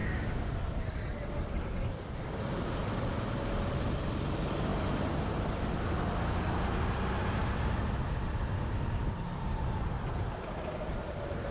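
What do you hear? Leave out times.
Sodi RT8 rental kart's engine at race load, its pitch climbing and falling again and again as the kart accelerates and lifts through corners, over a heavy rushing noise.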